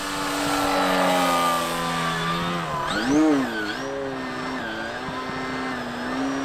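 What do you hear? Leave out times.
Electric motor and propeller of an FMS PA-18 Super Cub RC plane whining in flight overhead.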